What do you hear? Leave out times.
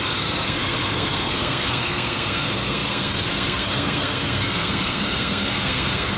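Filtronik Industries industrial vacuum cleaner running steadily with a loud suction hiss.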